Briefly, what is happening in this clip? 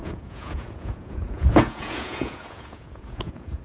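Knocks and rubbing from the recording phone being handled or covered.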